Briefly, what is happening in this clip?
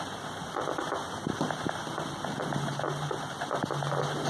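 Pet rat sniffing and nibbling at a person's hand close to the microphone: a string of soft, irregular clicks and ticks.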